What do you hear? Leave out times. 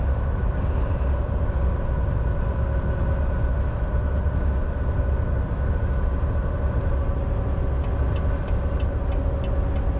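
Semi truck driving at a steady speed.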